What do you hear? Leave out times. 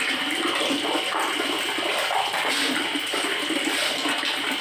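Water running and splashing at a communal washing trough.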